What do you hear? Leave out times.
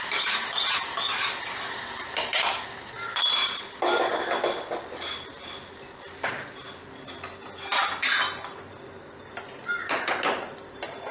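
A tempering of mustard seeds, dried red chillies and neem flowers sizzling and crackling in hot sesame oil in a small pan.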